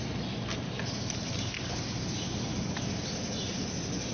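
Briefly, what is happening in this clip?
Outdoor ambience.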